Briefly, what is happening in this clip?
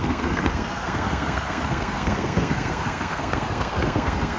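Steady rumble and wind noise of a moving car, with wind buffeting the microphone.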